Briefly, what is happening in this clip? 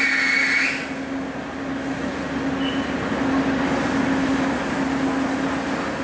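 Large car ferry's machinery droning steadily with a constant low hum and rushing noise.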